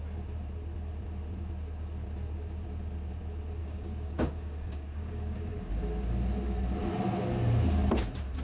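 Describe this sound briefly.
A 2003 Chevy 2500HD pickup's 6.0-litre V8 idling steadily.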